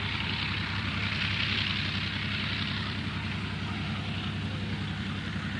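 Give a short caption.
Steady low engine drone, with a hum and a hiss over it, that does not change.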